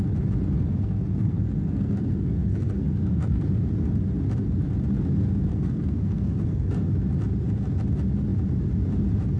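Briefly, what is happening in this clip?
Boeing 777 cabin noise heard from a window seat while the jet climbs after take-off: a loud, steady, low rumble of the engines and rushing air, without change.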